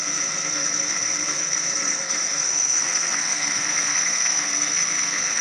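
Metal lathe taking a light 0.2 mm facing cut across a spinning flywheel's clutch face: a steady machining sound with a thin high whine held all through.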